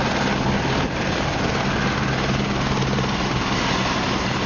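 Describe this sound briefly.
Helicopter turbine engine and rotors running steadily: a low, even rotor thrum with a thin high turbine whine above it.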